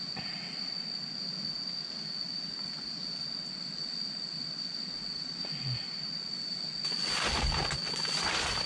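An insect's steady, high-pitched drone. About seven seconds in, loud crinkling and rustling of a plastic tarp as someone shifts and sits up on it.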